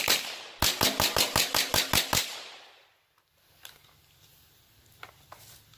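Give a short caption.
Mossberg Blaze-47 .22 LR semi-automatic rifle being fired in quick strings: about four shots, two short pairs.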